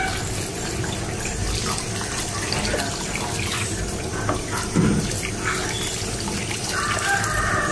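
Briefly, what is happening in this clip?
Kitchen tap running in a stainless steel sink, the stream splashing onto a plate of small dried fish as they are rinsed by hand.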